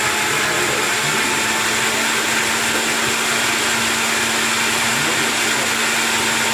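Countertop blender running steadily, blending pineapple, blueberries and mint with a little water into a thick smoothie: an even whirring motor noise with a constant low hum.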